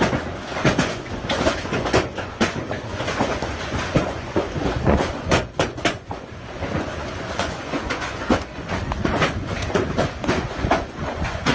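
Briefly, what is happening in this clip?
Hailstorm: hailstones and heavy rain pelting down, a dense steady noise full of sharp clattering strikes on hard surfaces.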